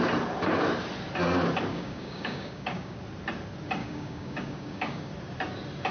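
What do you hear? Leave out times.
Ticking of a Civil War-era American walnut 8-day spring-driven wall clock, its pendulum movement beating a steady, even tick-tock.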